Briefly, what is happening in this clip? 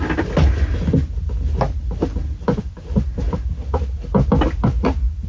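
Small screwdriver turning a screw into the plastic battery-compartment cover of a toy kitchen: faint, irregular clicks and light scrapes of the bit and plastic.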